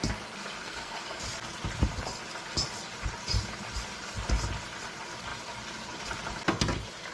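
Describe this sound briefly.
Hot oil in a countertop electric deep fryer sizzling steadily as battered bluegill fry.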